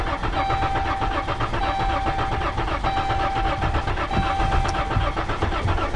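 Starter cranking a Chrysler 3.6-litre V6 over steadily with the accelerator floored. The technician takes the way it cranks as the sign of low compression on one or more cylinders.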